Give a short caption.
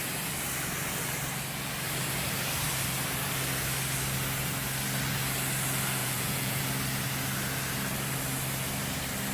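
High-pressure wand of a self-service car wash spraying detergent water onto a car: a steady hiss of spray with a steady low hum underneath.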